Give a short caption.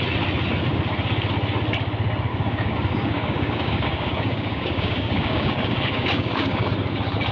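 Motorcycle engine running steadily at low speed on a rough dirt and gravel lane, a constant low hum under road and ride noise, with a few sharp knocks now and then.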